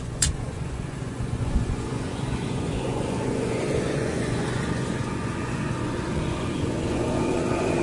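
A motor vehicle's engine runs steadily in the background as a low rumble, its faint tone swelling slightly toward the end. Two sharp metallic clicks come within the first half second as the wire trap's door and trigger wire are handled.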